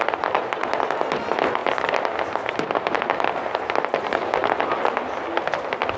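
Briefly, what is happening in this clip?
Aerial fireworks display: a dense, unbroken run of rapid crackles and small pops from bursting shells and crackling effects.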